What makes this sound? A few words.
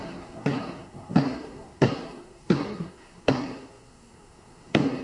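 percussion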